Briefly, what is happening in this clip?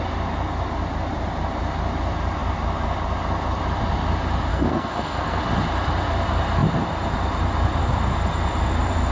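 ChME3 diesel shunting locomotive's six-cylinder diesel engine running under load as it hauls a train, a deep steady throb with wheel-on-rail noise, growing louder as it approaches.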